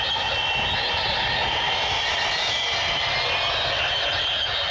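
MiG-35's twin RD-33-series turbofans running at low power as the jet taxis: a steady high-pitched whine sitting on two tones over a rushing noise.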